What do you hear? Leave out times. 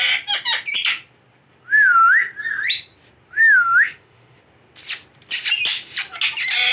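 Caged rose-ringed parakeets (Indian ringnecks) giving rapid, overlapping calls almost without a break.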